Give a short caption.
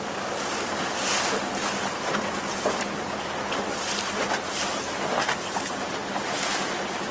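Small motorboat under way on choppy sea: a steady low engine hum under the rush of water along the hull.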